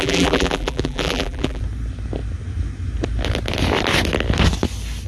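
Irregular sharp clicks and crackles in two clusters, one at the start and another about three seconds in, over a low steady hum: handling noise from the recording phone being gripped and moved.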